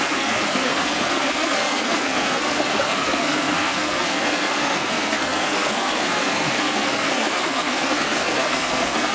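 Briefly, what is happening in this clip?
A shallow rocky creek running over stones and small cascades: a steady, even rush of water.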